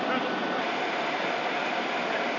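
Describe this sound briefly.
Fire engines' diesel engines and pumps running at a steady pitch, one even noise that does not rise or fall, with indistinct voices underneath.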